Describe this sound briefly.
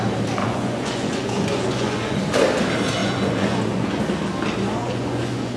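Indistinct murmur of voices in a hall, with scattered footsteps and knocks on a wooden stage floor as players move about between pieces.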